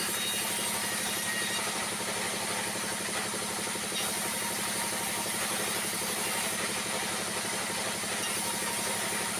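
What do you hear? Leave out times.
Diesel-driven circular saw bench running steadily while rough planks are fed through and ripped into boards.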